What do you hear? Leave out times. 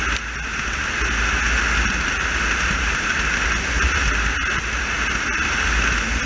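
Car driving on a wet country road: steady tyre and road hiss over a low rumble.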